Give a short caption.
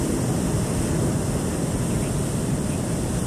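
Hot-air balloon's propane burner firing.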